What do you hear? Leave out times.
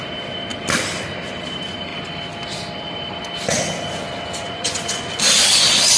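Automatic tape-sticking machine cycling.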